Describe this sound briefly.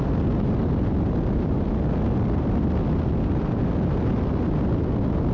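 Steady low rumble of wind buffeting and road noise on a camera riding on a vehicle at highway speed, alongside a semi-truck.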